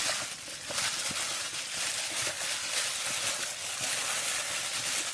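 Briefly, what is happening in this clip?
Disposable plastic gloves crinkling and raw chicken skin squishing as hands knead seasoning into whole raw chickens in a metal bowl, many small rustles over a steady hiss.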